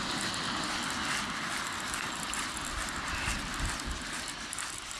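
Strong wind buffeting the microphone: a steady rushing noise with a low, uneven rumble, and a faint click about two seconds in.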